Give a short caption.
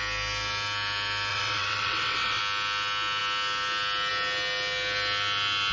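Xiaomi Mi beard trimmer running with a steady, even buzz from its motor and blades.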